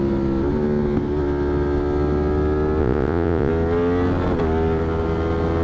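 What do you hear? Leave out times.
Ducati V4 sport motorcycle engine pulling hard from low revs.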